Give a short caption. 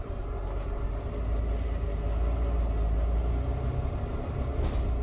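Volvo B9TL Wright Gemini double-decker bus, heard from inside on the upper deck while it drives: the deep drone of its six-cylinder diesel engine with road and body noise.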